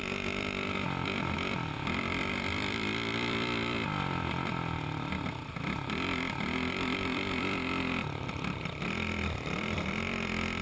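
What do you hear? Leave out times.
Dirt kart engine heard from on board, revving up and down with the throttle.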